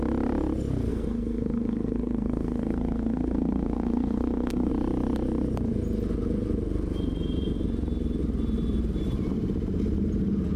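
Motorcycle engine running steadily while riding at low speed, with a couple of brief clicks midway.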